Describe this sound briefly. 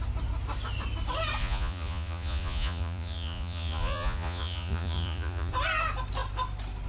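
Chickens clucking.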